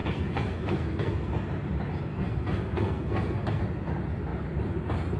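Loaded coal hopper wagons of a heavy freight train rolling past, their wheels clicking over the rail joints in a steady clickety-clack above a low rumble.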